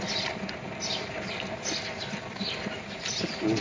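Close-up chewing of noodles and raw leafy vegetables: soft wet crunching in short bites about twice a second, with a brief hum from the eater near the end.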